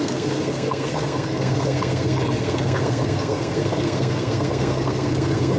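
Curry bubbling in a clay cooking pot: a steady simmer full of small pops. The pot holds its heat, so the curry keeps boiling with the stove turned off.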